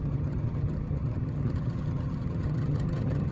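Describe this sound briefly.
Airbus A319 engines at takeoff thrust, heard from a cabin seat over the wing, with runway rumble during the takeoff roll and on through liftoff into the climb. A loud, steady noise, heaviest in the low range.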